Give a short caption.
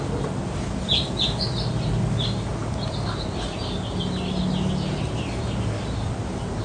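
Labrador Retriever puppies squealing and yipping as they tussle over a plush toy: a run of short, high squeaks.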